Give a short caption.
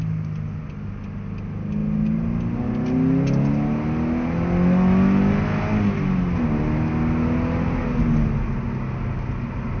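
2014 Subaru BRZ's 2.0-litre flat-four engine, with a Corsa cat-back exhaust and Corsa closed-box intake, heard from inside the cabin while driving.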